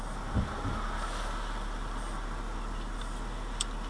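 Steady low hum of a car idling at a standstill, heard from inside the cabin, with a couple of dull thumps about half a second in and a faint click near the end.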